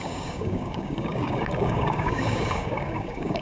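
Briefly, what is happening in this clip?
Scuba diver's regulator breathing heard underwater through a camera's waterproof housing: a steady muffled water rumble.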